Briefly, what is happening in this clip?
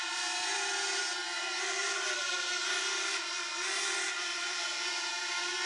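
Many horns sounding together in one long, unbroken blare, a held chord of several steady pitches.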